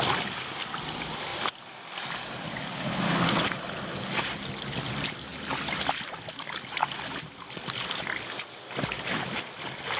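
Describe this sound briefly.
Floodwater splashing and running into a roadside drain as leaves are cleared from it.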